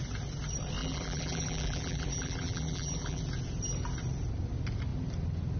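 Sewing machine running as it stitches, with a steady motor hum underneath; the stitching stops a little past halfway, followed by a couple of sharp clicks.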